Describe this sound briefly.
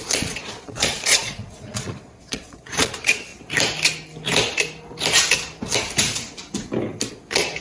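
Knife slicing jalapeño peppers into rings on a plastic cutting board.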